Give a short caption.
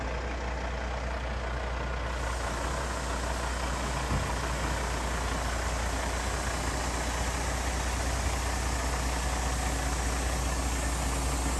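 Tandem-axle dump truck's diesel engine running as the truck reverses.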